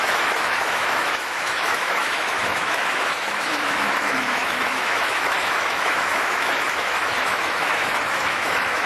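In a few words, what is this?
applause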